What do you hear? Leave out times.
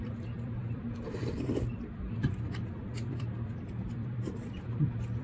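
Close mouth sounds of a person eating rice and soft goat-foot sinigang: chewing with lip smacks and many small wet clicks, over a steady low hum, with a couple of short breathy sounds.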